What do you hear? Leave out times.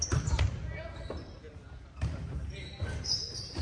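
Indoor volleyball rally sounds in a gymnasium: repeated sharp smacks of the ball off hands and floor, mixed with players' shouts and calls, echoing in the large hall.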